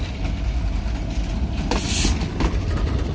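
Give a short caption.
Intercity passenger coach rolling slowly past at close range, its wheels rumbling low and steadily on the rails.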